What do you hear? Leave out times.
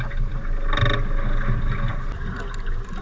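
Steady low hum of a small boat, with scattered knocks and thumps from fishing gear being handled on deck.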